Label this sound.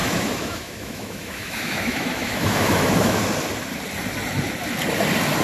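waves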